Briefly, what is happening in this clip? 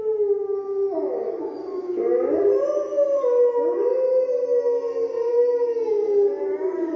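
Recorded wolves howling in chorus.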